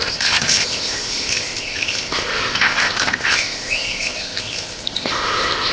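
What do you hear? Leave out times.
Water poured from a small plastic cup onto a pot's gravel substrate, trickling in several short pours, with birds chirping faintly in the background.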